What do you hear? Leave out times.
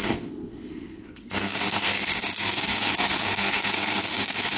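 Electric arc welding on steel.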